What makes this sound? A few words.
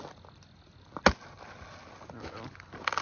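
hand saw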